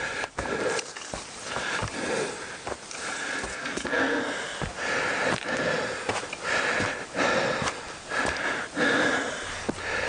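A hiker breathing hard and in a steady rhythm, about one breath a second, while climbing a steep trail, close to a head-worn camera microphone. Footsteps on the dirt path make short sharp clicks between the breaths.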